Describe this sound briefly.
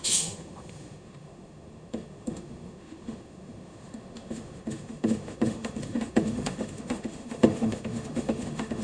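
Handling noise from the open plastic housing of a battery aerator as wires and small plug connectors are fitted inside it.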